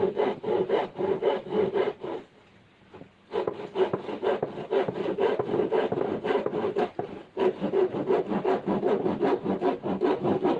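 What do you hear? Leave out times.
Hand saw cutting a thin wooden board with rapid back-and-forth strokes. A few short strokes and a knock come first.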